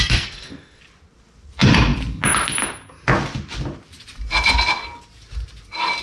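Metal hand tools clanking and knocking as the rear axle nut is finished off. About one and a half seconds in there is one sharp metallic clank that rings on. Several lighter ringing metal knocks follow.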